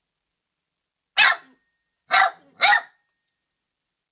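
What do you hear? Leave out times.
A poodle barking and howling.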